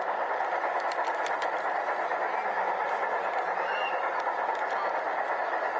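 G-scale model passenger train rolling past close by, a steady running rumble with a regular clicking rhythm from the wheels on the rail joints, over the din of a crowded exhibition hall.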